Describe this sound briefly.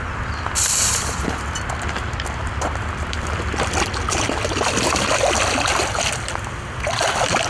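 A hooked carp thrashing at the surface close to the bank.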